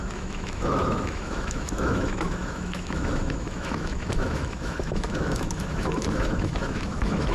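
Full-suspension mountain bike, a Specialized Stumpjumper Evo, being ridden on a dirt trail. A steady rumble of tyres and wind runs under frequent irregular clicks, knocks and rattles from the chain and frame over roots and rocks.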